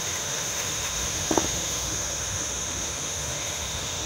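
Crickets chirping steadily in the warm night air, faint under a low background rumble, with one short faint sound about one and a half seconds in.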